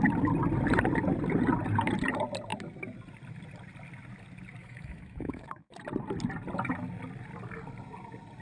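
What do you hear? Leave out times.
Scuba regulator exhaust bubbles heard underwater as a diver breathes out.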